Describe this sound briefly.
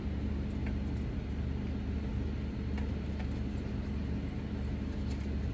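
Car engine idling, heard from inside the cabin as a steady low hum.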